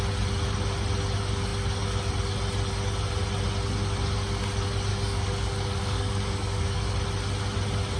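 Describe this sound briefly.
Steady low hum with a faint hiss over it, unchanging throughout.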